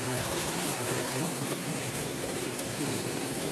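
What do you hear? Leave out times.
Märklin H0 model train running on the layout's metal track: a steady whirr and rattle of the small motor and wheels on the rails.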